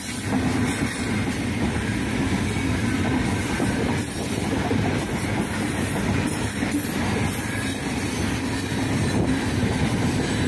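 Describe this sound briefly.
Open gondola wagons of a freight train rolling past close by at speed: a steady, loud rumble and clatter of the wheels on the rails.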